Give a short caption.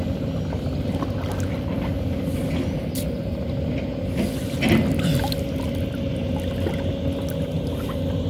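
Boat engine running steadily, under splashing and dripping of water as a wet fishing net is handled and gathered.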